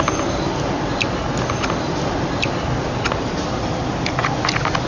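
Outdoor street ambience: a steady low background hum with scattered light clicks, a cluster of them near the end, and a few brief high chirps.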